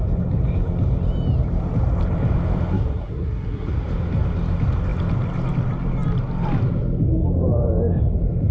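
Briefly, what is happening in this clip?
Seawater sloshing and churning around a waterproofed GoPro action camera held at the ocean surface, with the deep, muffled rumble of small surf.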